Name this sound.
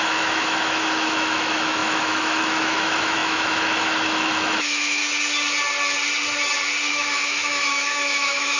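rotary tool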